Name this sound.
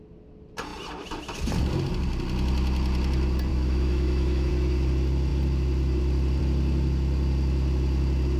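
car engine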